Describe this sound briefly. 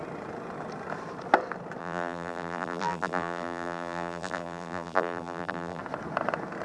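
Steady outdoor street noise, mostly passing traffic, broken by scattered sharp clicks and taps.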